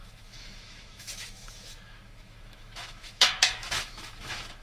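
Rummaging through trash in a dumpster: objects being handled and knocked together, with a few sharp clatters about three and a half seconds in, over a steady low hum.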